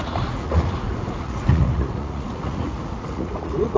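Low, uneven wind rumble on the microphone aboard a small boat, swelling a little under two seconds in, with a brief voice near the end.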